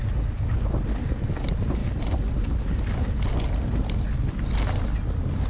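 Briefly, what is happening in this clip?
Wind rushing over the microphone during a mountain-bike ride, a heavy steady rumble, with many short clicks and rattles scattered through it.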